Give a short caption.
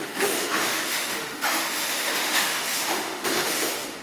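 Tamiya Mini 4WD car with a Mach Dash motor running laps on a plastic track: a busy rattling whir of motor, gears, wheels and rollers against the track walls, swelling and fading as it goes round.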